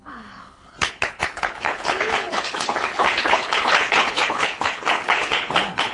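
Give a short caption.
A small audience clapping.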